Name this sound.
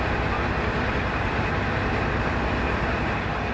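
diesel railcar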